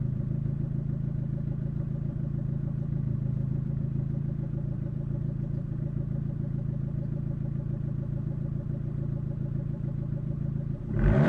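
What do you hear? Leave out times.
2012 Abarth 500C's 1.4-litre turbocharged four-cylinder idling through an Akrapovic exhaust after a cold start.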